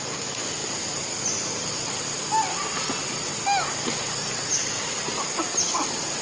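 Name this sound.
insects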